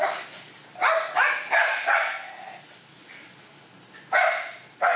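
Dogs barking and yipping during rough play, a quick run of short barks, a pause, then more barks near the end.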